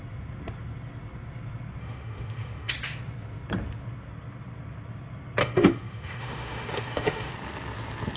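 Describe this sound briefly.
Chicken and onion frying in a saucepan, sizzling, while a spatula stirs and scrapes, clicking and knocking against the pan.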